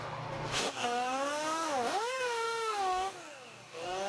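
Motor of a crankshaft polishing machine whining as the crank is belt-polished. The pitch comes up about half a second in, dips and recovers, then sags, which fits the load changing as the belt touches the journals. The whine drops out briefly near the end and climbs back up.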